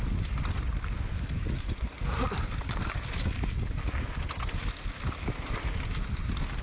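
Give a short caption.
Mountain bike ridden down a dirt trail, heard close from the bike: a steady low rumble of wind and tyres on dirt, with frequent knocks and rattles of the bike over bumps.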